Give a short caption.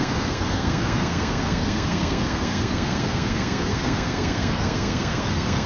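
Shallow rocky stream running over stones.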